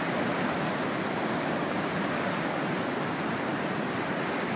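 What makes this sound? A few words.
river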